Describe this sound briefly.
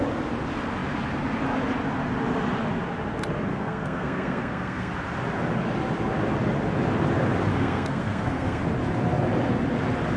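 Airbus A350-900's Rolls-Royce Trent XWB turbofan engines at takeoff thrust, a steady deep jet rumble.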